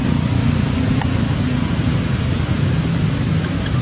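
Outdoor background noise: a steady low rumble with a faint high hiss, and a single sharp click about a second in.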